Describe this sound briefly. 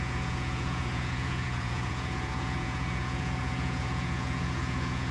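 Mobile Dimension portable sawmill's engine running steadily under load as the saw head travels along a Sitka spruce log, cutting lumber.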